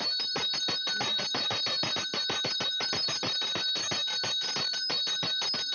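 Small brass hand bell rung rapidly and continuously during an aarti, its clapper striking about eight to ten times a second over a sustained high ring.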